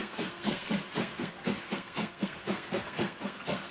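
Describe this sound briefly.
DB class 23 steam locomotive 23 105, a two-cylinder 2-6-2, starting away with a train.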